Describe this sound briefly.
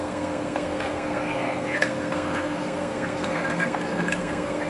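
A metal spoon clinking and scraping against a ceramic plate of rice in scattered light clicks, over a steady background hum.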